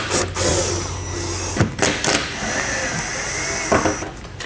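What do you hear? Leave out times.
Small cordless screwdriver with a T15 Torx bit running in short spurts, backing out the screws that hold the plastic wheel-well liner, with sharp clicks and knocks as the bit seats on the screw heads.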